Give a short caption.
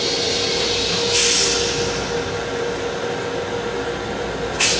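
Steady running noise of a Metro-North M7 electric railcar heard from inside its small restroom.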